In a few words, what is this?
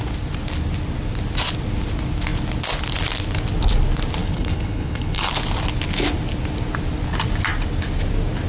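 shrink-wrap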